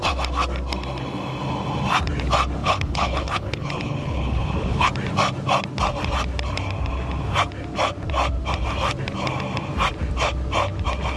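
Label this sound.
man's voice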